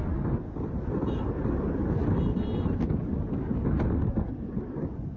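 Wind rushing over the microphone of a motorcycle rider at speed, with the bike's engine and road noise running steadily underneath.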